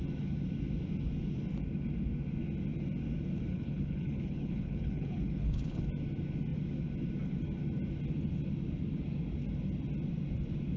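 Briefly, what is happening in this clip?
Cabin noise of a Boeing 737-800 taxiing after landing, its CFM56-7B engines at idle: a steady low rumble with a constant hum. There are a couple of faint clicks.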